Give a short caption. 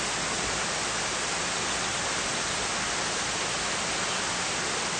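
Steady rushing of flowing water, like a forest stream, holding an even level throughout.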